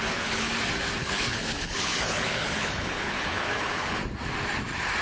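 Strong wind rushing over the microphone, with a vehicle engine running steadily underneath; the rush dips briefly about four seconds in.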